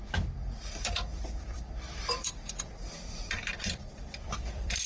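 Steel hand wrenches clinking and tapping against the belt pulleys and brackets of a Mercruiser 350 MPI engine as they are fitted and swapped, a scatter of short metallic clicks. Near the end a ratchet wrench starts clicking on a pulley bolt.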